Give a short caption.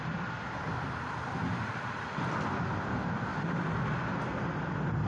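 Road traffic crossing the bridge overhead.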